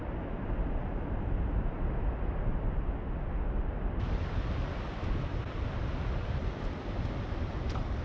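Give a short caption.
Ocean surf washing over shallow rocks and waves breaking, a loud, steady rush, with wind buffeting the microphone.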